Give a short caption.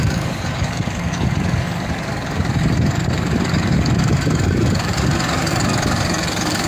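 Diesel engines of a Mahindra tractor and a JCB 3DX backhoe loader running.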